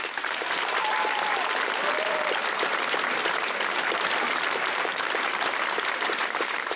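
Theatre audience applauding steadily, a dense clatter of many hands clapping, with a few faint cries from the crowd about a half to one and a half seconds in.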